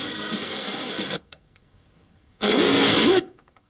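FM tuner receiving a weak, distant station through heavy hiss. The audio cuts out abruptly to near silence as the tuner's muting engages, comes back for under a second as a loud burst of station audio with a voice in it, then cuts out again: the muting of a tuner being stepped across the band, catching a fading sporadic-E signal.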